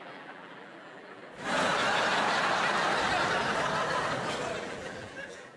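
Live theatre audience bursting into laughter about one and a half seconds in, loudest at the start and dying away over about four seconds.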